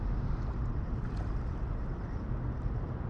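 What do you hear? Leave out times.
Steady rush of fast-flowing dam tailwater, with wind rumbling on the microphone.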